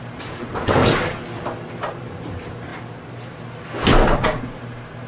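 Footsteps and the handling of a glass-paned entry door, with scattered knocks and a louder clatter about a second in, then the door shut with a thump about four seconds in.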